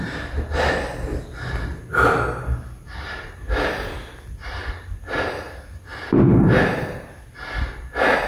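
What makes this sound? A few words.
breathing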